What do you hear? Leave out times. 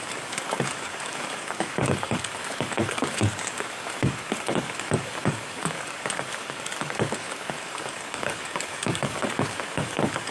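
Irregular sharp taps and clicks, sometimes several close together, over a steady hiss.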